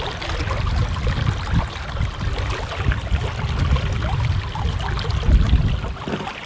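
Flowing river water, a steady rushing with no breaks.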